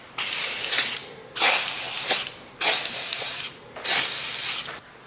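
Lubricant spray can hissing in four short bursts, each just under a second long, as lubricant is sprayed into the cylinders of a K24 engine block to wet the cylinder walls before the crankshaft is turned.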